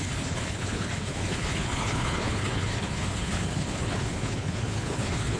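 Motorbike and car engines in slow, packed traffic, idling and creeping along: a steady low rumble.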